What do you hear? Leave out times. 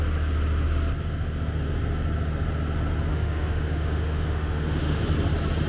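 Street traffic.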